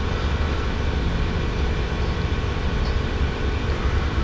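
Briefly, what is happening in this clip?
Steady low rumble with a constant hum of several fixed tones and no distinct events.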